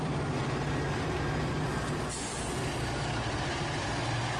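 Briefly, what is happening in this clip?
Metra bilevel commuter train passing close, its wheels rumbling and clacking over the rail joints and growing louder.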